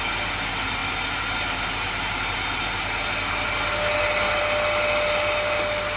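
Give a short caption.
Dyson Stowaway Animalpro cylinder vacuum cleaner running steadily at full speed, a constant rushing hiss with an even motor whine.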